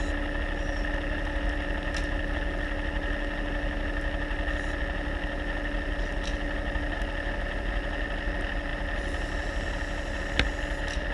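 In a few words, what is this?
motor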